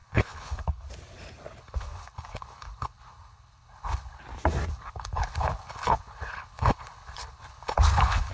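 Handling noise from a phone held against bedding and clothing: scattered rustles and sharp little clicks and taps, with the loudest burst of rustling about seven and a half seconds in.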